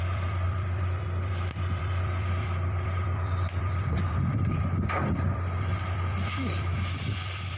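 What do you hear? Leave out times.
Steady low drone of running machinery, with a few faint clicks and knocks over it.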